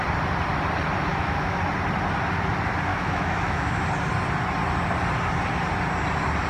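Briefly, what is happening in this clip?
Steady rumble of distant road traffic and engines with a low hum, growing slightly louder.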